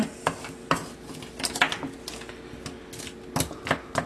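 Frozen stir-fry vegetables being stirred in a hot nonstick wok: irregular clicks and taps, a few a second, from the utensil and the food against the pan.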